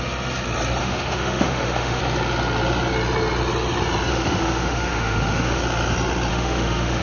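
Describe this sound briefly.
Heavy diesel engine of earthmoving machinery running continuously, its note rising and falling a few times as it works under load.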